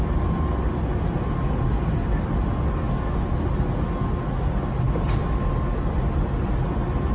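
JR Hokkaido 733 series electric train running, heard from inside the carriage: a steady low rumble with a faint steady tone above it, and one sharp click about five seconds in.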